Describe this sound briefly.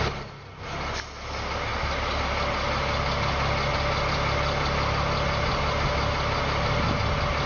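Freightliner FL80 truck's diesel engine idling steadily.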